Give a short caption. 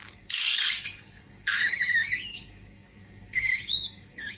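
Rubber balloon.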